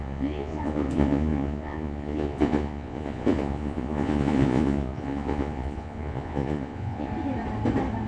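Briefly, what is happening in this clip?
Cabin noise inside a JR East E231 series electric commuter train under way: steady rumble of wheels on rail.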